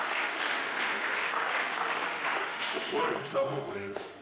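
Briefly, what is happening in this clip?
A church congregation applauding, a dense, steady clapping of many hands held up throughout.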